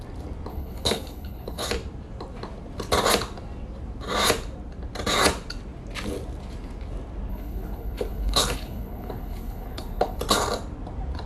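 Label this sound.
knife on ice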